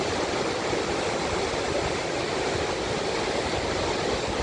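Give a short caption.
Athirappilly waterfall rushing steadily: an even, unbroken wash of falling water.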